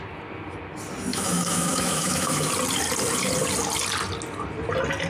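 Bathroom tap turned on, water running into the sink for about three seconds before it is shut off, with a few light clicks after.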